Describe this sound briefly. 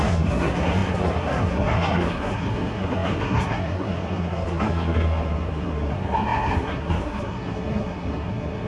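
One-car diesel railcar running on jointed single track, heard from the cab: a steady engine and running rumble, with the wheels clacking over rail joints and points. It grows quieter as the train slows into a station.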